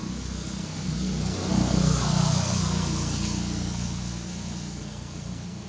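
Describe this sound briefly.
A motor vehicle passing by.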